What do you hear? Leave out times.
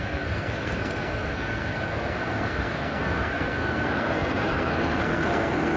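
Steady outdoor rushing noise with a faint high steady tone.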